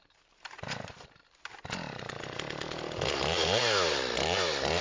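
Gas chainsaw being pull-started: a couple of short pulls and sputters, then the engine catches about two seconds in. It is revved up and down several times in quick succession.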